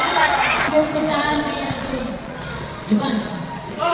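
Basketball game sounds in a covered court: sneakers squeak on the floor in the first half-second, then a voice calls out for about a second and a half.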